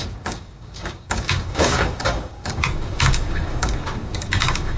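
Typing on a computer keyboard: scattered key clicks in short runs.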